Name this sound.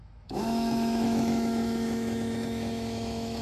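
fuel transfer pump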